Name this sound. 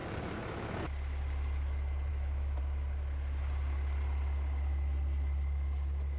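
truck engine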